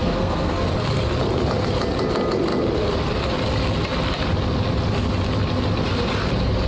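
Gas wok burner running steadily under a wok of hot oil that is frying and bubbling around clumps of cornstarch batter, which trap the old debris in the oil.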